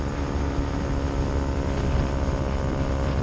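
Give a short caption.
KTM Duke 125's single-cylinder four-stroke engine running at a steady pitch while riding along, with wind rushing over the microphone.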